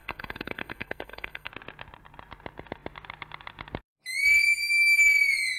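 White stork bill-clattering: a fast, even rattle of clicks that stops abruptly about four seconds in. After a short gap, a three-toed sloth gives one long, high whistle call that drops slightly in pitch as it fades.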